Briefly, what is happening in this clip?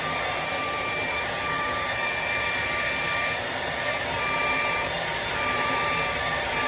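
Hand-held hair dryer blowing steadily, with a thin high whine from its motor that drops out briefly a few times.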